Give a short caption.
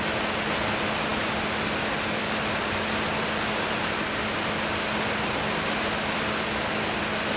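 Steady rush of airflow over the microphone of a camera on an aircraft in flight, with a constant low hum underneath.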